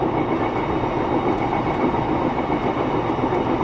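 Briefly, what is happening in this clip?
Running sound inside a JR East E129 series electric train with Toyo IGBT-VVVF traction, rolling along at a steady pace. Wheels on rail and motor noise go on without a break, with a faint steady high whine above them.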